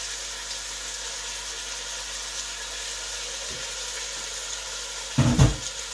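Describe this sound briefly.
Mutton pieces sizzling steadily in hot desi ghee in a stainless steel pot.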